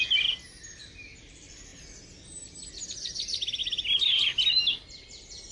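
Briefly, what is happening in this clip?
Yellow-rumped flycatcher singing.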